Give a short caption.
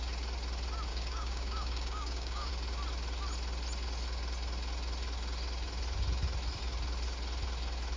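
Toyota microbus dual-mode vehicle standing on the rails with its engine idling, a steady low hum.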